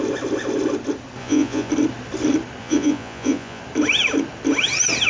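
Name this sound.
stepper motor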